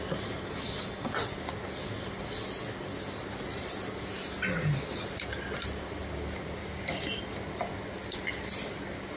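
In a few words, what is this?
paintbrush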